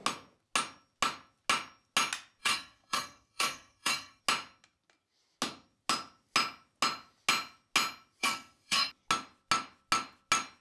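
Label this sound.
hammer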